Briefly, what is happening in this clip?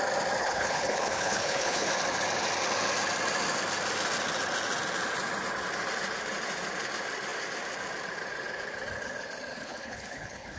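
Class 37 diesel engine sound from a model locomotive's onboard sound card, running steadily through the model's small speaker.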